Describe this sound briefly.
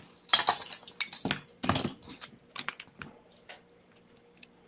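Knife cutting raw kalabasa squash.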